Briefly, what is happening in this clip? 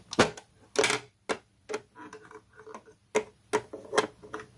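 Hard plastic toy figures tapped and set down on a plastic toy-stable floor by hand: an irregular run of light clicks and knocks.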